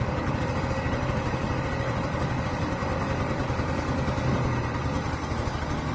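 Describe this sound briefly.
Vintage Ski-Doo Olympique snowmobile's small two-stroke engine running steadily as the sled travels.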